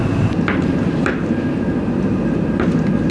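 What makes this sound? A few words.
frying butter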